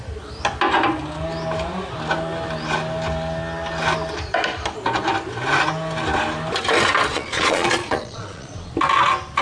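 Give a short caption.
Metal hand tools working on an old motorcycle's rusty rear axle and chain adjuster: scattered clinks and knocks.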